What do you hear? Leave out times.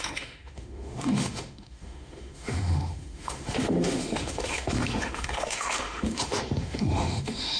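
A dog chewing and smacking its lips as it eats raw meat: wet, irregular chomps, smacks and licks.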